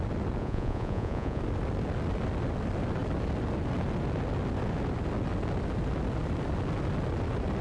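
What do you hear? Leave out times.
Onboard sound of an open-cockpit track car at speed: a loud, steady rush of wind buffeting the microphone, with the car's Honda CBR1000RR inline-four engine running underneath.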